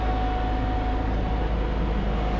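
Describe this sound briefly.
John Deere X729 compact tractor's three-cylinder diesel engine running steadily, heard from inside its enclosed cab.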